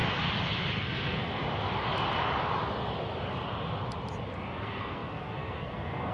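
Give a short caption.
Hawker 800-series business jet taking off and climbing away.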